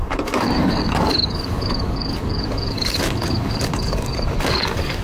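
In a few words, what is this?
cricket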